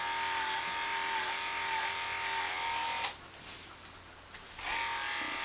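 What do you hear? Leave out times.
Electric pet grooming clippers running with a steady high whine, the pitch wavering slightly as the blade works through a cocker spaniel's coat.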